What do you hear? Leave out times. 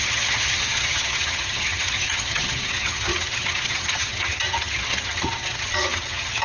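Rice sizzling as it is stir-fried in a metal wok, with a steady frying hiss. A wooden spatula stirs and scrapes the rice, and it knocks sharply against the pan now and then.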